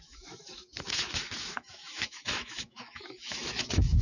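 Pages of a large book on a wooden lectern being turned and pressed flat, the paper rustling and rubbing in several short passes. A heavy low bump about four seconds in is the loudest sound.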